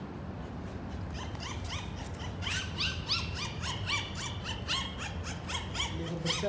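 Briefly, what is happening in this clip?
A litter of newborn puppies squealing and whimpering.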